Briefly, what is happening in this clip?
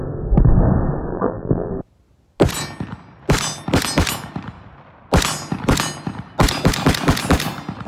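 Rapid gunfire from a short-barrelled AR-15 with a 7-inch 5.56 barrel, with shots coming in quick strings.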